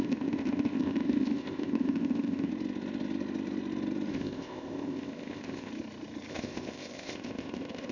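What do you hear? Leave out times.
Dirt bike engine running at low to moderate revs on rocky single track, the throttle opening and closing so the pitch rises and falls, with a few brief drops where the rider backs off.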